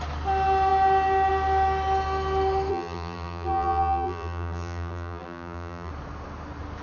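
Train horn sounding one long blast of about two and a half seconds, then a short blast about a second later, over a steady low rumble.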